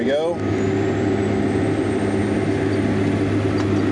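John Deere 9420 four-wheel-drive tractor's six-cylinder diesel heard from inside the cab, taking up load as it is put into gear with a seven-shank ripper still in the ground and no clutch used. About half a second in a deeper engine note comes in and holds steady, while a faint high whine rises slowly.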